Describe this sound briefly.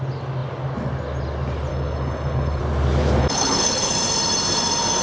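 Freight train of milk tank wagons hauled by diesel locomotives rolling past, with a steady low engine drone.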